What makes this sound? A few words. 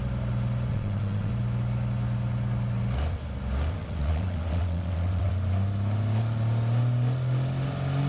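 truck engine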